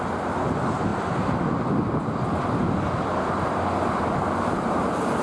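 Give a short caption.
Steady mixed rumble of heavy road traffic and an approaching diesel freight train led by G-class locomotive G532 hauling hopper wagons.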